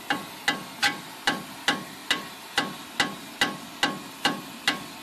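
A hammer beating steadily on a seized front wheel bearing on a pickup's hub, metal on metal, about thirteen ringing blows at roughly two and a half a second, stopping near the end. A steady hiss runs underneath.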